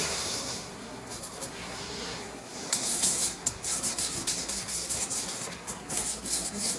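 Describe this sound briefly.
Felt-tip marker writing on flip-chart paper: a run of short, irregular scratchy strokes.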